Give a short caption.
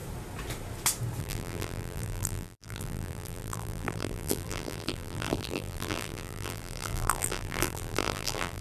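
A person eating noodles.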